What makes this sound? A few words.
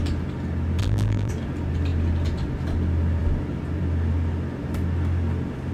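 hum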